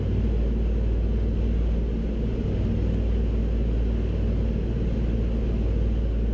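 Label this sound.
aircraft engine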